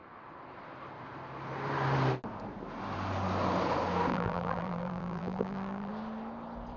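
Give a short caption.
Hyundai IONIQ 5 N driving hard past the camera, with tyre noise and a low engine-like drone.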